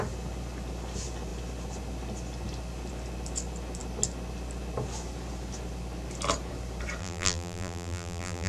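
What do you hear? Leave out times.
Small screwdriver and screws clicking and scratching against a graphics card's metal backplate as screws are started by hand into their threads.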